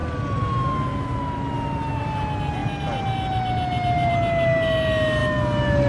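Police escort motorcycle siren sounding one long, slowly falling wail, over the steady rumble of motorbike and car traffic.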